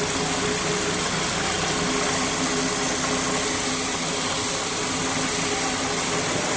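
Lathe running steadily with a constant hum, along with the even hiss of cloth pressed against the spinning metal pot as it is polished.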